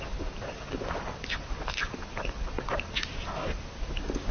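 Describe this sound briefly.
Close-miked eating of soft tiramisu from a metal spoon: wet chewing and mouth clicks coming irregularly throughout, with the spoon scooping cream from a paper box.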